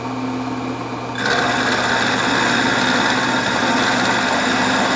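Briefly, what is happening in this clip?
Vertical milling machine running with a steady motor hum.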